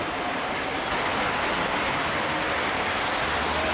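Steady city street noise, a wash of traffic rumble and hiss, a little louder from about a second in, with a low steady hum joining near the end.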